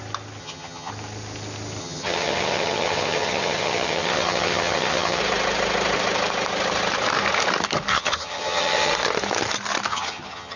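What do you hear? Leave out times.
Hard plastic toys cracking and snapping under a car tyre in four separate bursts of crunching, with the car's engine idling in between. The background hum jumps abruptly several times where clips are cut together.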